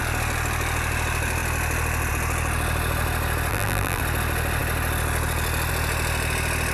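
Military 5-ton truck's diesel engine idling steadily.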